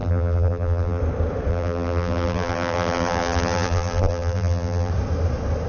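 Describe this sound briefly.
Wind noise on a bicycle-mounted action camera's microphone while riding, with tyre noise on the road underneath.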